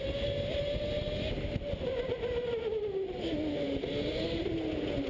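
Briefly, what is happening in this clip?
Indoor rental electric go-karts racing, heard from on board: the motor whine rises and falls in pitch as the kart speeds up along the straights and slows into the corners. The whines of other karts nearby cross it, over a steady tyre and chassis rumble.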